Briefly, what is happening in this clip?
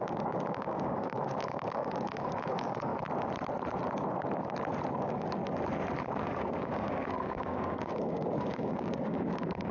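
Kawasaki KLE 250 motorcycle being ridden in heavy rain: steady wind rush on the microphone over the running engine, with many raindrops ticking against the mic.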